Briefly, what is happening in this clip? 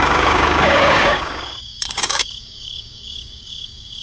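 Tractor engine running, cut into pieces.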